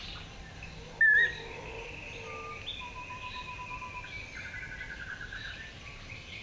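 Several wild birds calling off-camera: a short, sharp call a little over a second in is the loudest, a fast trill follows around the middle, and other thin whistled calls come and go against a faint steady hiss.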